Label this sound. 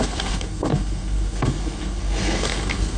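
room tone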